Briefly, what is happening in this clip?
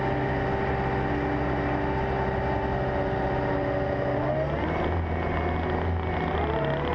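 Caterpillar 299D XHP compact track loader running and travelling, heard close up from its side.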